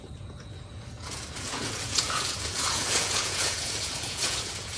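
Close-miked crunchy chewing of a mouthful of food: a dense crackle of fine crunches that sets in about a second in and grows louder, over a steady low hum.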